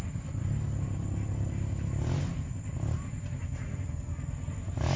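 Side-by-side UTV engine running steadily with a low rumble while the stuck machine is worked out of deep mud. A voice shouts near the end.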